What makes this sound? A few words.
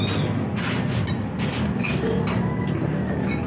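cutlery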